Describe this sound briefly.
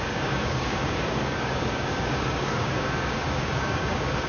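Steady, even roar of a glassblowing hot shop's gas burners and blowers running, with a low hum and a thin high whine on top.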